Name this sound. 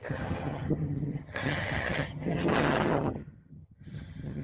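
breathing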